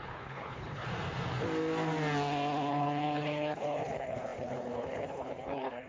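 BMW 1 Series rally car driving flat out past on a stage, its engine note growing and climbing as it approaches, dropping in pitch as it goes by about three and a half seconds in, then fading as it pulls away. The sound cuts off suddenly at the end.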